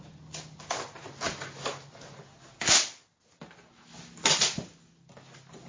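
Cardboard box being opened by hand: flaps pulled open and cardboard scraping and crackling in irregular clicks, with the sharpest cracks about three seconds in and again a second and a half later.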